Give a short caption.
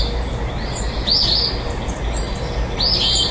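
Dawn chorus.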